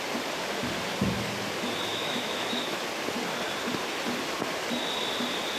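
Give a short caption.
Steady din of a large crowd walking and talking together.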